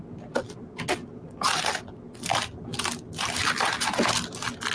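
Packaging crinkling and rustling as it is handled, in irregular short bursts.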